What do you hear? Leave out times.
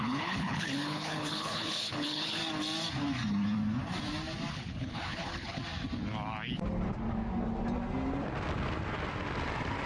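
Drift cars sliding through corners.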